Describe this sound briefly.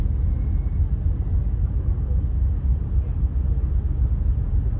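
Deep, steady rumble on the open deck of a ferry as it gets underway out of harbour: wind buffeting the microphone over the ship's engine noise, with no pauses.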